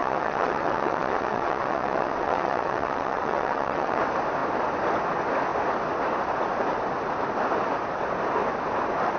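Steady rush of a shallow, rocky river flowing over riffles: an even hiss with no separate events.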